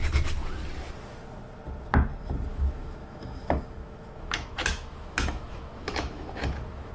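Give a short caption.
Hands handling plywood jig parts and a bar clamp on a workbench.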